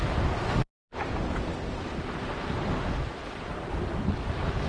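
Small waves washing steadily onto a sandy beach, with wind rumbling on the microphone. The sound cuts out completely for a split second about a second in, then resumes.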